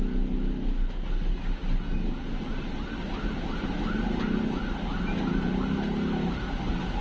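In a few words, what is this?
siren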